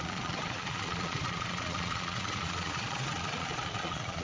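Passenger train coaches rolling past at speed close by: a steady rumble of wheels on the rails with a thin steady whine over it.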